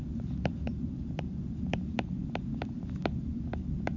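Stylus tip tapping and ticking on an iPad's glass screen while handwriting, as a string of light, irregular clicks a few a second, over a steady low background hum.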